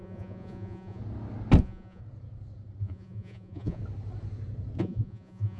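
A car door shutting with one loud thump about one and a half seconds in, followed by two lighter knocks as the next door is handled, over a steady low hum.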